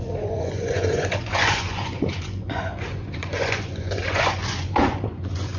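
Gulps and swallowing while drinking from a paper cup, then a single sharp knock about four and a half seconds in as the cup is set down on the table, over a steady low hum.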